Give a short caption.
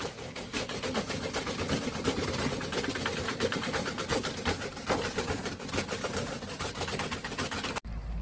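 Hand-cranked cast-iron apple grinder turning and crunching apples into pulp: a fast, dense, steady rattle of clicks.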